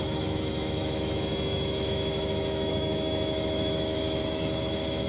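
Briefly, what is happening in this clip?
Electric motorcycle's drive motor and rear tyre spinning a dynamometer roller at about 95 km/h under test: a steady whine of several held tones over constant rolling noise.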